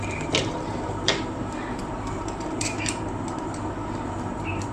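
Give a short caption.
Small clicks and knocks of a plastic wall switch being handled and its terminal screws worked with a screwdriver.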